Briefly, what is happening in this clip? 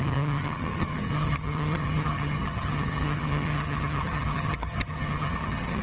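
Engine of a tractor/truck pulling vehicle running hard at full throttle, loud and steady, heard from a camera mounted on its body.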